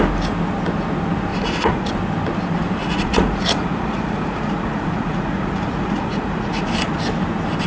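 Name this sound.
chisel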